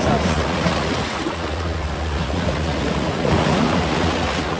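Sea waves surging and washing against shoreline rocks, a steady rush of surf that swells twice, near the start and about three and a half seconds in.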